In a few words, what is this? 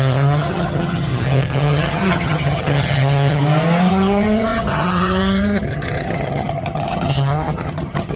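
rally car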